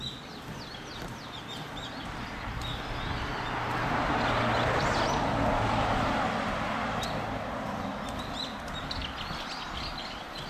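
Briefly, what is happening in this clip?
Two vehicles pass on the road one after the other, each a swell of tyre and engine noise that rises and fades.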